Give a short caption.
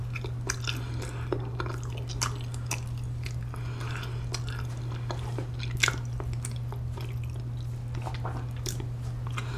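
Close-up chewing of chewy ramie-leaf rice cake (mosi-tteok), full of wet mouth clicks and smacks.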